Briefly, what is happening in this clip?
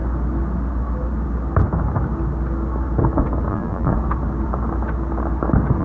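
Aerial fireworks bursting.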